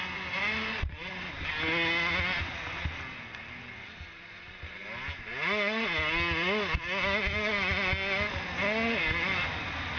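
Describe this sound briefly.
Motocross bike engine heard on board under hard racing throttle, its pitch climbing and falling over and over as the rider revs through the gears and rolls off for corners.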